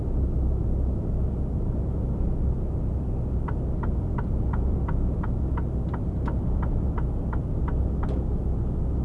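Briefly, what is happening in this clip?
Steady low rumble of a Mercedes-Benz Actros 1848 truck cruising at motorway speed, heard inside the cab: engine and road noise.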